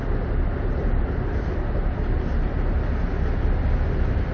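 Steady low rumble of harbour and city ambience, with boat engines and distant traffic blending into one continuous drone.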